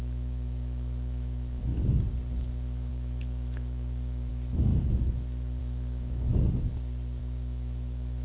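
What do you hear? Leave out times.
Steady electrical hum with a low buzz, broken by three short low thumps.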